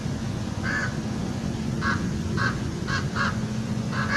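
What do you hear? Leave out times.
A flock of birds calling as they fly overhead.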